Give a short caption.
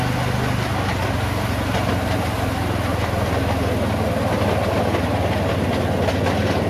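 Engine of a miniature-railway Hymek-outline locomotive running steadily while hauling the train.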